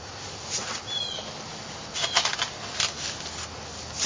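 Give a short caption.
Pieces of chert and flint being handled and packed into sand in a roaster pan for heat treating: a string of short scrapes and clicks.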